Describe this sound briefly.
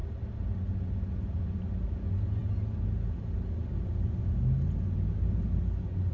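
Pickup truck engines rumbling low and revving as the trucks push through a shallow creek on sand.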